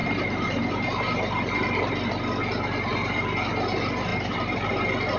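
Centre lathe running with its four-jaw chuck spinning while a facing cut is fed across the end of a metal workpiece: a steady motor and gear hum with a thin high tone above it.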